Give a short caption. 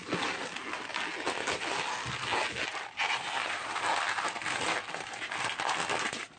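Long latex modelling balloon being twisted into a balloon animal, the rubber rubbing and crinkling under the hands in a string of short scrapes and clicks.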